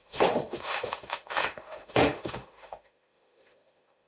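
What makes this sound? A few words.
tape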